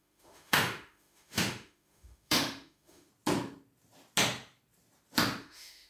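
Six sharp strikes, evenly spaced about a second apart, each dying away quickly.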